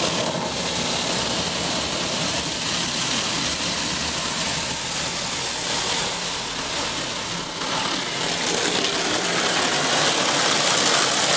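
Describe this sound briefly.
Rotating polyethylene brushes of an automatic car wash scrubbing over the car, heard from inside the cabin: a steady rushing swish of bristles and water.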